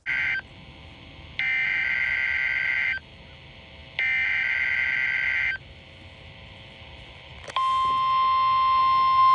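NOAA Weather Radio emergency alert coming through the speaker of a Baofeng UV-5R handheld radio. First comes the tail of one SAME header data burst, then two more buzzy data bursts about a second apart. About 8 s in, the steady 1050 Hz warning alarm tone starts, marking a required weekly test of the Emergency Alert System.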